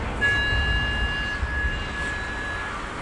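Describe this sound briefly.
Steady low rumble of road traffic.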